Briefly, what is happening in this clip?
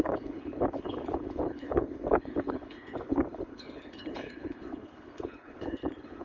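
Wind chimes ringing in the breeze.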